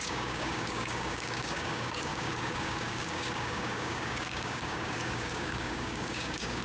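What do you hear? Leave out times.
A bare hand kneading and squeezing chicken pieces in a thick, oily yogurt marinade in a bowl: faint, steady wet squishing with a few small clicks.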